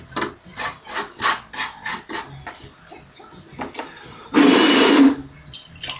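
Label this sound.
knife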